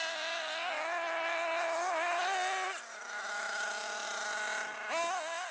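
Small nitro engine of an RC truggy screaming at high revs, dropping off throttle about three seconds in, then revving sharply back up near the end.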